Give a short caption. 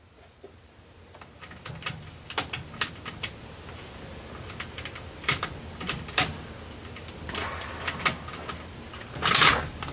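Mosin-Nagant bolt-action rifle being handled and its bolt worked: a scatter of sharp metallic clicks and clacks.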